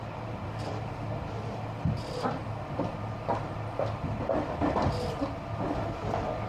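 Tobu 50000 series electric commuter train running, heard from inside the passenger car: a steady low rumble and hum, with irregular knocks and rattles from the running gear and car body starting about two seconds in.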